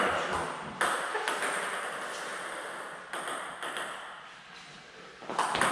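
Table tennis ball clicking off the table and the players' bats during a serve and rally: sharp, irregularly spaced clicks, each ringing on briefly in the hall's echo.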